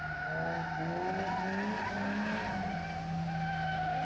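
An SUV's tyres squeal steadily on asphalt as it drifts sideways, with its engine revving in rising sweeps between about a half and two and a half seconds in.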